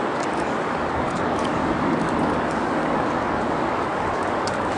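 Steady outdoor background noise, like wind, with a few faint light ticks scattered through it.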